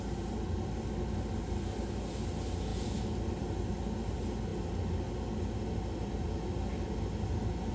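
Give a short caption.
Painting spray booth's extraction fan running with a steady drone.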